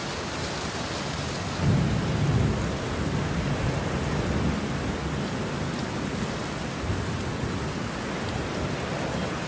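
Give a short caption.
Heavy rain falling steadily, with rolling thunder.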